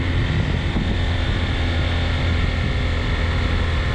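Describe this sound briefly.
A vehicle engine running steadily while driving on the road.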